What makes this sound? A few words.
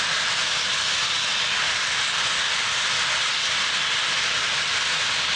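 steam locomotive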